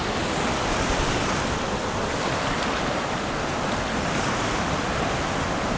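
Gulf surf washing in over a shallow beach, a steady rush of water, with wind buffeting the microphone in a low rumble.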